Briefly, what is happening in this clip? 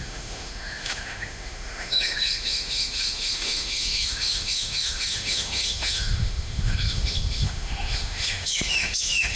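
Birds calling in rapid runs of high, quickly repeated chirps, in three long bouts. Bouts of low rumble come and go in between.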